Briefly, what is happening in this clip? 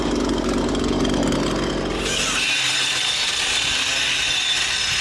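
Lawn-care power equipment running.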